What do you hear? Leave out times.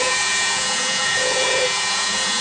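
Bosch 1-horsepower trim router mounted as a CNC spindle, running steadily at speed: a high, even whine over a hiss of motor and fan noise.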